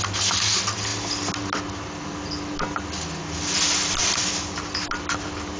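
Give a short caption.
Wood chips crackling and clicking as a ball python shifts its coils around a mouse, with two brief rustling spells, and faint short high chirps now and then.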